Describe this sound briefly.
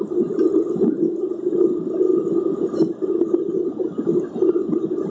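Steady, muffled cabin drone of a Boeing 737-800 in its climb, heard from a window seat over the wing: CFM56 engine noise and rushing air, with a faint steady whine above it.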